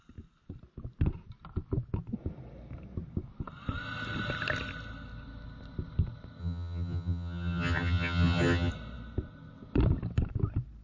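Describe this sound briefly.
Scuba regulator breathing heard underwater through the camera housing. Several long hissing inhalations carry a steady whistle, and between them exhaled bubbles crackle and rumble irregularly.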